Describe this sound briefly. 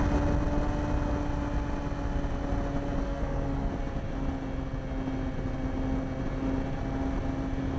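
Radio-control Me 163 Komet model's motor and propeller droning steadily, heard from the camera mounted on the plane, with air rushing over the microphone. The pitch dips and rises a little a few times as the throttle changes, and the wind rush swells briefly in a turn.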